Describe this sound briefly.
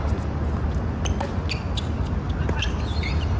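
Tennis balls struck by racquets and bouncing on a hard court during play.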